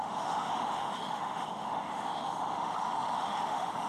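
Steady rush of water and wind around a fishing boat, with a couple of faint knocks, one at the start and one about three seconds in.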